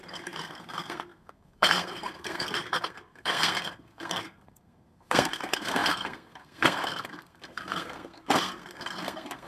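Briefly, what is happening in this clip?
Empty glass bottles clinking and rattling against each other, heard at a distance, in irregular bursts of ringing clinks with short pauses between them.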